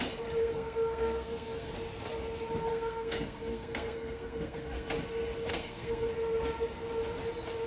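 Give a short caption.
Hankyu 1300-series electric train rolling slowly past, its wheels clacking over rail joints at irregular intervals, with a steady high whine throughout.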